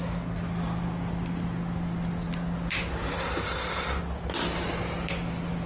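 Marker pen rubbing briefly on a whiteboard around the middle, with a few sharp clicks, over a steady low hum.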